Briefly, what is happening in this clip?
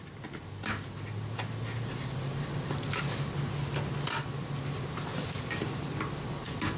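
Small sharp clicks and light taps from hands working the parts of an old box camera as its shutter assembly is freed.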